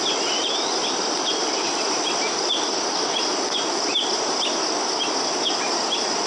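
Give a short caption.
Steady, high-pitched, rapidly pulsing chorus of insects.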